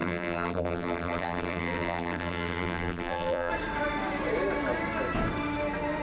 :jaramanah: :iraqi falafel joint: - twentytwo
Syria, 14 October 2008